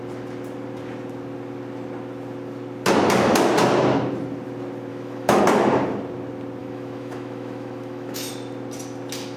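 Two loud bursts of banging on the steel Jeep body's sheet metal, about three and five and a half seconds in; the first is a quick run of strikes lasting about a second. A few faint clinks follow near the end, over a steady hum.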